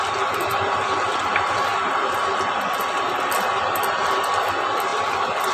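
Steady background hiss with a faint, even hum, and no distinct sound events standing out.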